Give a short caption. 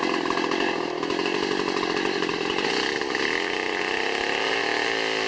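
Two-stroke chainsaw running flat out and cutting wood.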